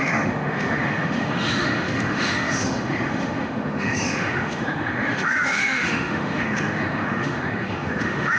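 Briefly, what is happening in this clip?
Crows cawing.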